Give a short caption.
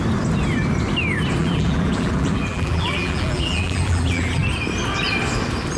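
Several small birds chirping and whistling, with short chirps and quick falling notes overlapping throughout, over a steady low background hum.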